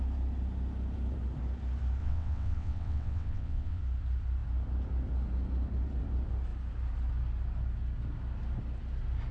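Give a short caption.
Engine of a docked passenger ferry running at idle: a steady low throb with a fast, even pulse.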